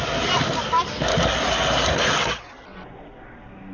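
Open-air skatepark ambience: a steady rush with faint distant voices and a few short clicks, cutting off abruptly about two and a half seconds in to near silence.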